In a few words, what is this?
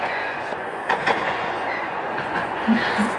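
tram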